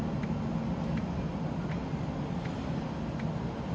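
Steady supermarket background hum and hiss beside open refrigerated display cases, with faint regular clicks a little over once a second.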